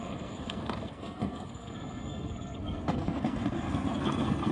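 Peg Perego Gator ride-on toy driving on asphalt, its electric drive motors and plastic gearboxes whining while the hard plastic wheels roll over the pavement. It is running on a 24-volt drill battery. The sound grows louder about three seconds in.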